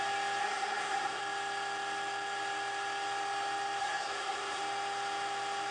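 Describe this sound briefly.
AL960B metal lathe running steadily with a machine whine while a boring bar cuts inside the spinning workpiece, boring out its bore.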